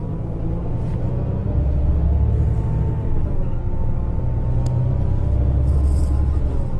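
Inside a moving bus: a steady low rumble of engine and road, with a thin whine over it and a few light rattles from the cabin.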